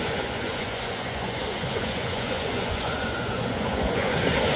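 Steady low rumbling outdoor noise without any clear pitch, growing somewhat louder over the last couple of seconds.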